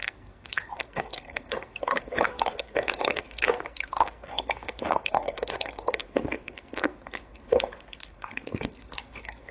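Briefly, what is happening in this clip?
Close-miked biting and chewing of raw honeycomb, wax cap and comb. It makes a dense, irregular run of small crackling crunches and wet clicks.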